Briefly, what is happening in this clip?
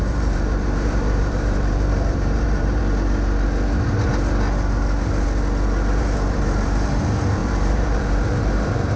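John Deere X585 lawn tractor's V-twin engine running steadily at working speed while the tractor plows snow with its front blade.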